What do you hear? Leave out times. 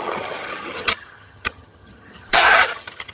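Three passes of a rolling rumble that swells and fades.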